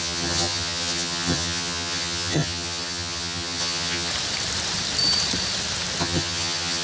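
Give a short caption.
Steady rain falling.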